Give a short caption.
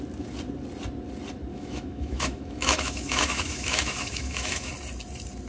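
Hand-handling noises from spinning a paint-covered, plastic-wrapped base on a turntable.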